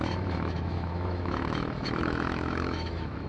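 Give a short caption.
Quad bike (ATV) engine heard from on board, running under load on a dirt track; its revs drop back and climb again several times as the rider eases off and accelerates.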